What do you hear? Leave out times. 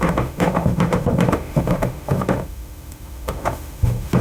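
Hand screwdriver driving screws into a plastic switch enclosure: a run of small clicks, ticks and scrapes as the screws are turned.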